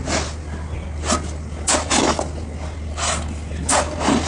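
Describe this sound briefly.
A shovel scraping into a heap of manufactured sand and tipping loads into a metal wheelbarrow.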